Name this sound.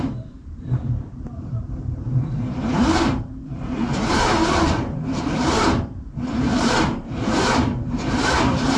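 car starter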